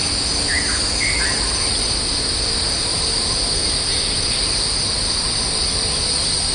青蛙ㄚ 婆的家, 桃米里, Puli Township - Bird calls
In the morning, Bird calls, Cicadas cry